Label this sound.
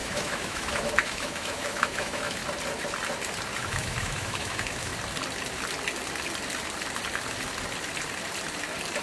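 rain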